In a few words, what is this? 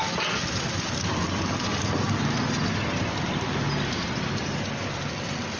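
frying food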